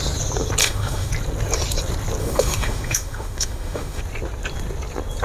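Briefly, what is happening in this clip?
Close-miked mukbang eating: biting and chewing fried fish, rice and raw leafy greens eaten by hand, with many short wet mouth clicks and smacks and a few louder crunches, over a steady low hum.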